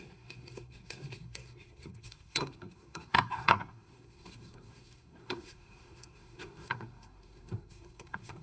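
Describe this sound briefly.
Scattered small clicks, scrapes and rustles of gloved hands stripping the cable cores and working the wires into a plastic screw-terminal block.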